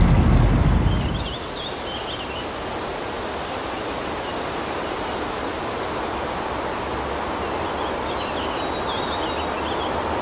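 Low road-traffic rumble that cuts off about a second in, giving way to steady woodland ambience: a quiet even hiss with scattered songbird chirps and a few short, high whistled notes.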